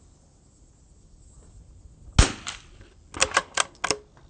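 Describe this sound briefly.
.22 LR bolt-action sporter rifle firing Lapua Super Long Range.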